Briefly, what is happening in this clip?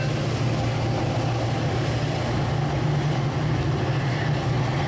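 NCTD Coaster commuter train's diesel locomotive passing close by, its engine giving a loud, steady low drone over the rumble of the train on the rails.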